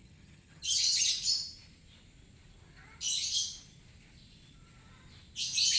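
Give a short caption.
Small birds chirping in short, high-pitched bursts, some single and some in quick runs.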